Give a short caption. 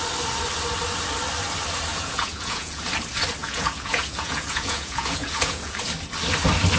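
Kitchen tap running onto soaked wakame seaweed in a plastic colander in a stainless steel sink.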